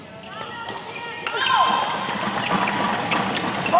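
Badminton rally: a shuttlecock struck by rackets, sharp clicks at irregular intervals, over the voices and shouts of a crowd in a sports hall that swell about one and a half seconds in.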